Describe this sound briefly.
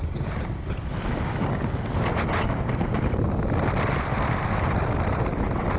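Motorcycle on the move with steady, heavy wind rush on the camera microphone over a low engine rumble.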